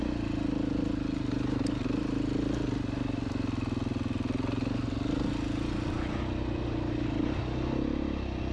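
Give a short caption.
Dirt bike engine running while riding, its pitch going up and down as the throttle is opened and closed.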